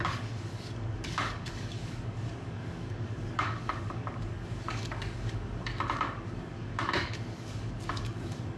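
A steady low electrical hum with a few scattered light clicks and taps, about one every second or so.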